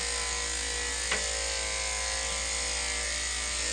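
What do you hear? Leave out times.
Electric dog-grooming clippers running with a steady hum.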